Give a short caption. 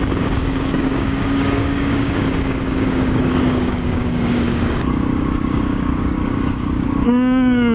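Motorcycle riding heard through a helmet-mounted microphone: heavy wind rush over the engine.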